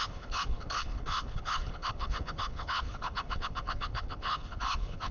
A very clean recording od the city park Herngarten in Darmstadt during lockdown. Not many side sounds like cars etc. are hearable